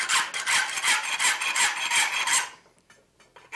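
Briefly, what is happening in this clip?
Half-round file rasping back and forth across a forged iron handle clamped in a vise, smoothing lumps and defining the finials.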